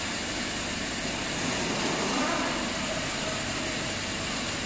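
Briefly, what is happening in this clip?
Vertical CNC machining center milling a metal block under flood coolant: the spindle and end mill run and cut with a steady mechanical noise, mixed with the hiss of the coolant spray.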